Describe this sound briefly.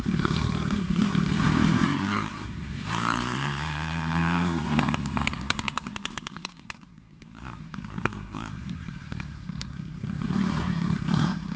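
Kawasaki KX dirt bike engine revving as it is ridden, its pitch climbing and dropping again and again through throttle and gear changes.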